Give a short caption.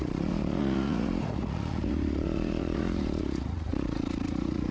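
Yamaha YZ250FX four-stroke single-cylinder dirt bike engine under way on a trail. Its note rises and falls as the throttle is opened and shut, dipping briefly several times.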